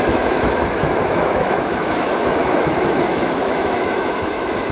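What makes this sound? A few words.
passenger train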